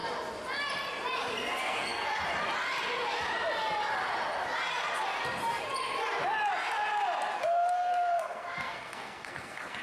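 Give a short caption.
Basketball dribbling and bouncing on a hardwood gym floor during play, with the knocks of the ball and the players' running steps.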